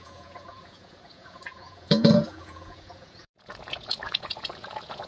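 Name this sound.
boiling curry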